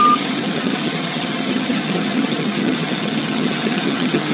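A Xiaomi phone gives one short beep just after the start as a call ends, over a steady low rumbling background noise.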